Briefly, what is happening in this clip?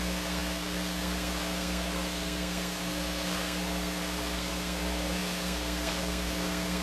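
Steady electrical mains hum: a low buzz with several fainter overtones above it, unchanging.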